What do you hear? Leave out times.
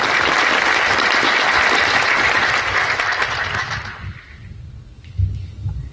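Audience applauding.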